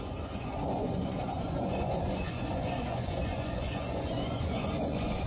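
Lego Technic motor and gear train running a spinning washing-machine mechanism, a steady rumble and rattle of plastic parts. A high whine grows stronger near the end as it speeds up into a fast spin.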